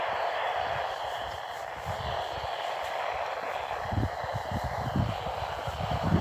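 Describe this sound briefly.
Static from a weak NOAA Weather Radio broadcast coming out of a small weather radio's speaker, with a faint voice buried in the hiss.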